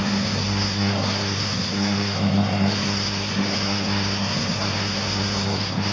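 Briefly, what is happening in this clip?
A motorboat engine running at a steady hum.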